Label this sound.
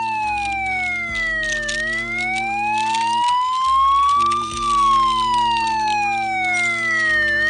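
siren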